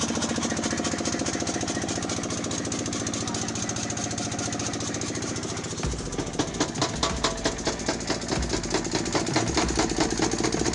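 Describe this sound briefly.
Mechanical forging power hammer running with a steady hum from its motor and flywheel.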